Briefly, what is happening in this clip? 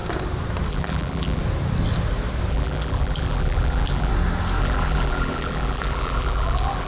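Chewing on small fried shrimp.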